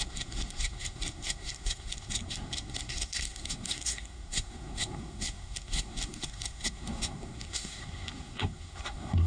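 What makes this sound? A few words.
spice shaker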